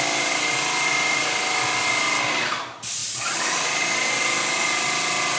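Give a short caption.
Airless paint sprayer in use on a ceiling.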